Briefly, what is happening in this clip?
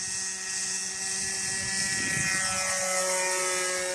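Radio-controlled model airplane's motor and propeller throttling up for a takeoff from grass.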